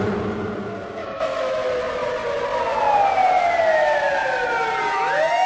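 Siren wailing: a long falling tone slides down for a couple of seconds, then sweeps quickly back up near the end and holds high.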